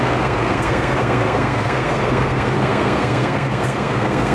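Steady running noise of an electric commuter train heard from inside the passenger car: an even rumble with a low hum underneath.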